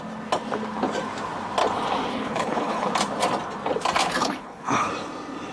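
Irregular metallic clanks and clicks from a hydraulic engine crane and the lifting chains as an engine hanging from it is shifted and worked out of the engine bay, about ten sharp knocks spread unevenly.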